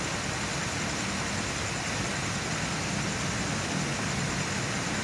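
Steady background hiss with a low hum underneath and no distinct events.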